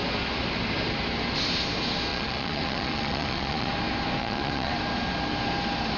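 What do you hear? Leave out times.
Fire trucks' diesel engines running steadily at the curb, with a faint steady whine over the engine noise.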